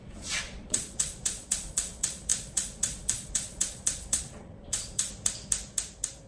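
Gas hob's electric spark igniter clicking rapidly, about four clicks a second, as a burner is being lit. The clicks come in two runs with a short pause between them.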